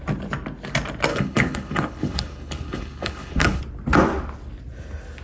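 Irregular light clicks and knocks of a door being opened by its round metal knob, the knob turning and the latch working, with one louder knock about three-quarters of the way in.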